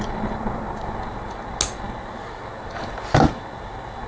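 Small clicks from a Beyblade top's parts being handled and fitted together: a sharp click about two seconds in and a louder click near the end, with faint ticks between.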